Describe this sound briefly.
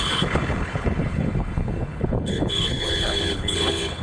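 Busy road traffic with trucks and other vehicles running past, and vehicle horns honking several times.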